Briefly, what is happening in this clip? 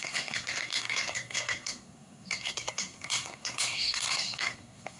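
Metal clicks and taps as a small finned aluminium amplifier case is handled.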